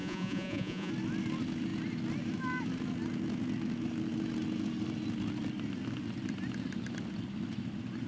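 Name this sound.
fire pump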